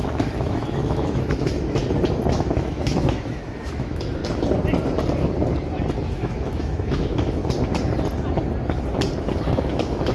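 Footsteps of a person walking on a paved path, a step about twice a second, over a low steady rumble and the murmur of voices.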